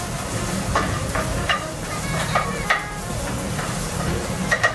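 Chopped onions and garlic sizzling in oil in a skillet while being stirred, the utensil scraping against the pan several times.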